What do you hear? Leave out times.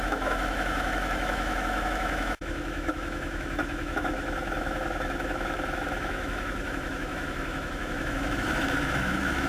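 American Champion Super Decathlon's four-cylinder Lycoming engine and propeller running at low power while the plane taxis.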